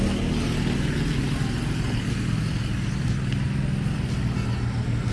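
Engine of a slow-moving motor vehicle running steadily, an even low hum with no change in speed.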